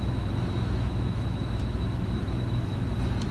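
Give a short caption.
A steady low rumbling hum.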